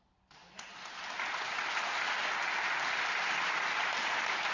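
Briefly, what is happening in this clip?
Congregation applauding.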